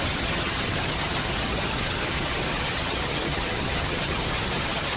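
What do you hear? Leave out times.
Steady static hiss with no other sound.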